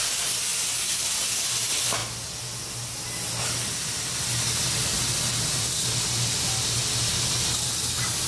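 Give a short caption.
CNC plasma cutter torch hissing steadily as it cuts thin 6061 aluminium sheet, over a low steady hum.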